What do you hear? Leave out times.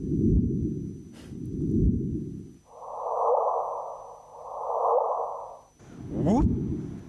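Gravitational-wave signal of two black holes spiralling together and merging, converted to audio.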